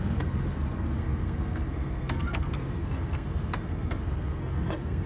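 A steady low rumble with a few sharp clicks scattered through it, from the plastic body and clips of an Arrma Infraction 6S RC car being handled and unclipped.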